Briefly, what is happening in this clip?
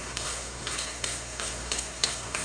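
Hand vegetable peeler scraping strips of skin off a young zucchini.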